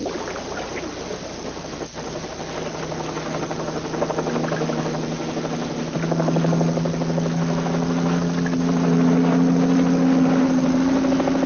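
Helicopter flying, a steady low engine hum with fast rotor chop that grows louder and then drops away near the end. It opens with a muffled low rumble that gives way after about a second.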